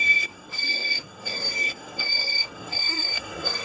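Turn-signal buzzer of a Green Baby electric scooter beeping for a right turn: six even, high-pitched beeps, about one every three quarters of a second.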